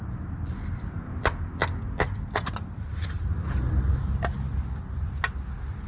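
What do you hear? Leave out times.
Knife being driven through small-diameter logs to split them into quarters for stove kindling.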